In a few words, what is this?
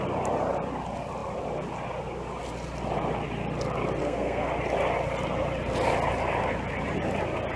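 blowing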